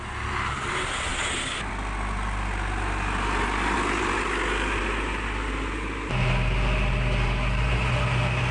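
Diesel engines running, in three cut-together shots: a bus going by, then a Caterpillar 424B backhoe loader running near the microphone, then, from about six seconds in, a louder, steady engine drone heard from the cab of a JCB backhoe on the move.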